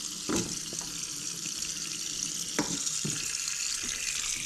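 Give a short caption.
Kitchen faucet turned on and running a steady stream of water into a stainless steel sink and down the disposal drain. A few light knocks come through the running water as carrots are dropped into the drain; the disposal itself is not running.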